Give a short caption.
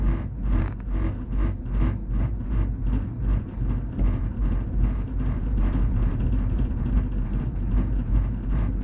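Cabin of an old aerial cableway travelling uphill at speed: a steady low rumble with buffeting and rattling.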